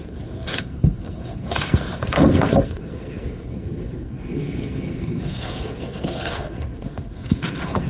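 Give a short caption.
Paper pages of a spiral-bound sketchbook being turned by hand, rustling in several short swishes.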